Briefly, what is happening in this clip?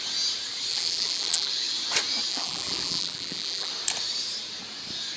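A steady, high-pitched chorus of insects.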